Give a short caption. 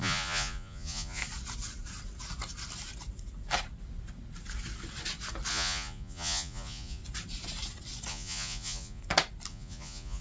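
Loose vintage paper scraps rustling and sliding as hands pick them up and lay them down, a series of soft rustles with a few light taps.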